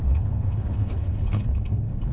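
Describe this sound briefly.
Steady low rumble inside a car driving slowly on a snow-covered road, with engine and tyre noise.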